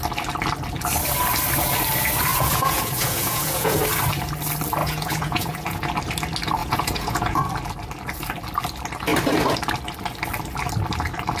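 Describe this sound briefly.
A steel pot of hot banga (palm-nut) soup bubbling and simmering, with scattered knocks of the pot and utensils.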